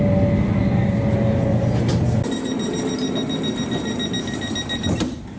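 Cabin sound of an electric commuter train running, a low rumble with a slowly falling whine. After a cut, the train's door warning beeps rapidly and high-pitched for about three seconds, ending with a thump as the doors shut.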